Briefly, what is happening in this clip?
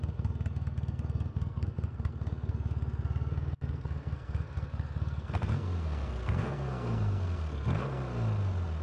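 A 1975 Norton Commando 850's air-cooled parallel-twin engine idles steadily.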